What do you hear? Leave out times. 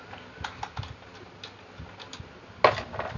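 Small clicks and knocks of screws and a new radiator fan motor being handled and seated against a plastic radiator fan shroud.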